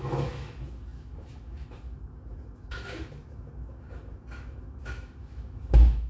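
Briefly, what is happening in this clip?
Kitchen handling noises: scattered light knocks and clicks over a steady low hum.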